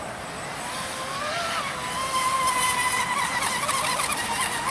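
Radio-controlled speedboat running flat out, its motor a high whine that climbs in pitch about one and a half seconds in and again near the end, over the hiss of spray from the hull.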